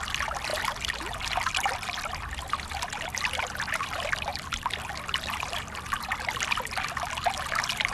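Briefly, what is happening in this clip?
Water trickling and splashing steadily, a dense fine crackle of small drops without let-up.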